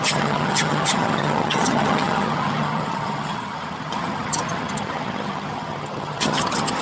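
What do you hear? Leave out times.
Road traffic on a busy bridge: a vehicle passes close by.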